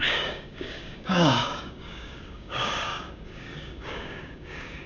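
A man breathing hard in three loud gasping breaths. The second, about one and a half seconds in, is voiced and falls in pitch, like a heavy sigh. Fainter breaths follow.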